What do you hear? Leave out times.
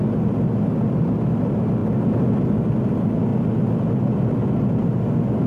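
Cabin noise of a Pilatus PC-12 in flight: its single Pratt & Whitney PT6A turboprop engine, propeller and airflow make a steady low drone that does not change.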